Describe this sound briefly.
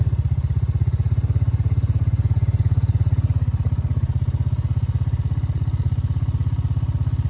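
A small engine running steadily at low speed, a low drone.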